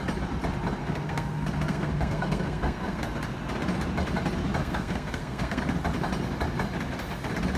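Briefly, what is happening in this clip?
NJ Transit commuter coaches rolling past at low speed: a steady low rumble from the train with many sharp wheel clicks on the rails.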